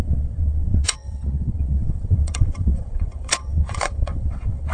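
Wind buffeting the microphone, with a sharp metallic clink that rings briefly about half a second in, then a run of light metallic clicks from a bolt-action rifle being handled and reloaded between shots.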